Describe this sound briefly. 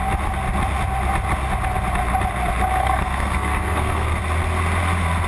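Mini-dwarf race car engine, heard from inside the cockpit, revving up and dropping back in repeated long swells as the car laps the track.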